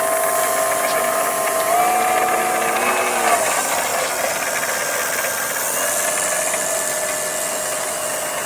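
Turnigy 4260 brushless electric motor and propeller of a radio-controlled P-47 model plane whining at taxi throttle. The pitch steps up about one and a half seconds in, shifts again about three seconds in, then holds lower and steady.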